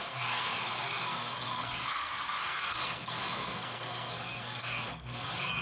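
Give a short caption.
Corded electric drill driving a bi-metal hole saw into MDF.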